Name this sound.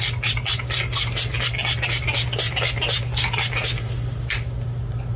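spray bottle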